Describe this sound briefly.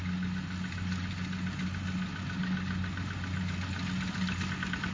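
The single-cylinder diesel engine of a two-wheel walking tractor running steadily.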